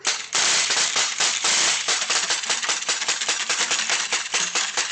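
Rapid paintball gun fire: a dense, continuous volley of sharp pops, many shots a second, starting suddenly about a quarter second in.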